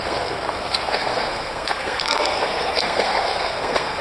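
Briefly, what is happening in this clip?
Front-crawl swimmer's arm strokes splashing through pool water, over a steady wash of water noise.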